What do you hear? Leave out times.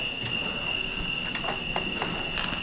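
Crickets trilling steadily in a high, even tone.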